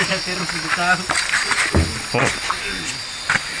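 Steady high-pitched drone of night insects, with a short low thump about two seconds in.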